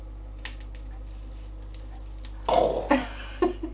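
A few faint clicks of a knife cutting an onion on a plastic chopping board, then, about two and a half seconds in, a brief non-speech burst from a person's voice lasting about a second, the loudest sound here.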